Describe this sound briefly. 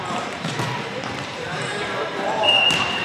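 Futsal ball being kicked and bouncing on a hardwood gym floor, with players and spectators calling out, all echoing in the large hall.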